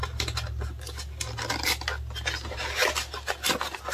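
White paper bag and cardboard box being handled and opened: paper rustling and scraping, with a few sharper clicks in the second half, over a low steady hum.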